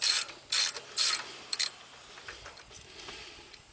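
Hand ratchet driver with a socket and extension clicking in quick back-strokes, four strokes about half a second apart, then a few faint clicks. The ratchet is set to loosen and is backing out the carburetor's bottom mounting screw on a small engine.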